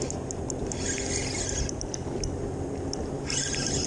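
Spinning reel clicking in runs of quick, even ticks while a hooked walleye is played, twice running into a short buzz. Water lapping and wind run underneath.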